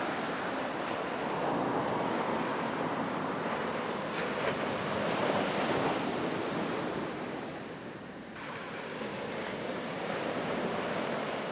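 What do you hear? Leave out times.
Ocean surf.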